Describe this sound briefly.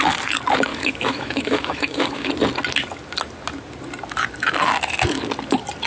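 Close-miked chewing of raw coconut palm weevil larvae (coconut worms) dressed in fish sauce: a fast, dense run of mouth clicks and crunchy bites.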